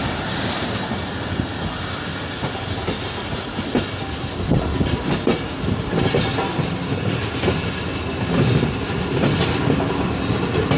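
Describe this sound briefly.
Pakistan Railways diesel locomotive and passenger coaches passing close on the next track.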